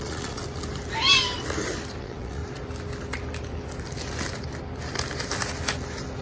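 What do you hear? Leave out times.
Rustling and crinkling of packing paper and plastic wrap being handled and pulled out of a cardboard box.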